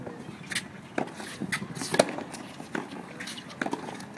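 A tennis rally on a hard court: a racket strikes the ball with a sharp crack about two seconds in. Lighter knocks of the ball bouncing and players' footsteps fall between the strokes.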